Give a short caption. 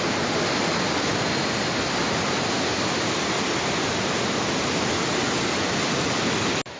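Waterfall rushing down sloping rock slabs: a loud, steady sound of cascading water.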